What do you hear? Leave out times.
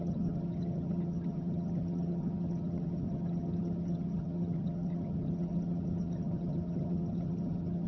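Steady low hum and water rush of an aquarium pump, heard underwater inside the fish tank, with faint scattered ticks above it.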